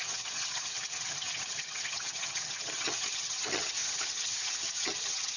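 Chopped onions frying in hot oil in a pan, a steady sizzle, with a few short scrapes of a spatula stirring them around the middle.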